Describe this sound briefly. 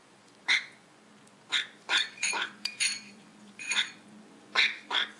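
African grey parrot chick making short, repeated begging calls while being spoon-fed formula. The calls come in clusters with short pauses between them.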